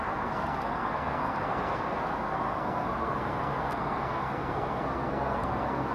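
Steady background noise of distant road traffic, with a low engine hum joining about three seconds in.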